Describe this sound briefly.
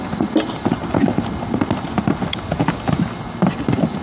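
Horse cantering on sand arena footing.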